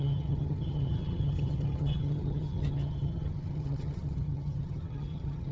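Steady low road and tyre rumble heard inside the cabin of a 2013 Toyota Aqua hybrid as it slows in traffic, with a few faint short high tones now and then.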